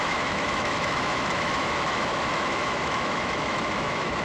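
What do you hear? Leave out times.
Microlight trike's engine and pusher propeller running steadily in flight, with heavy wind rush on the onboard microphone and a steady whine in the engine note.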